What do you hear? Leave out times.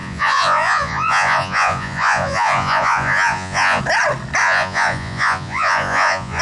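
A group of small dogs, among them a pug and a black-and-white terrier, barking and yipping at a cat, with many barks overlapping and no break between them.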